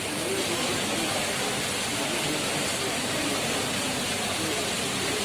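Steady, even hiss of background noise that does not change in level, with faint indistinct low sounds under it.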